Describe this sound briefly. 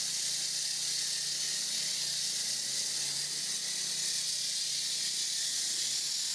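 Multiquip 20 hp self-propelled walk-behind concrete saw running, its 356 mm diamond blade cutting a wet expansion joint in two-day-old green concrete with a loud, steady hissing grind.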